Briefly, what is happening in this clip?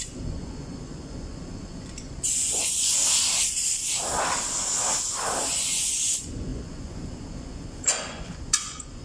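Compressed-air blow gun hissing in repeated blasts as it blows dust out of a truck's cylindrical air filter element.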